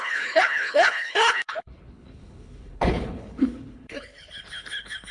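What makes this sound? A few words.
laughter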